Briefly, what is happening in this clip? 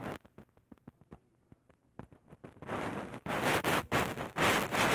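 Handling noise on the recording device: scattered clicks.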